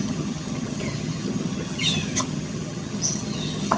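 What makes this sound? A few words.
animal call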